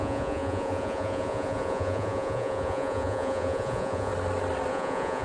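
A boat's engine running steadily under way, with a steady drone over the constant rush of churning wake water and wind.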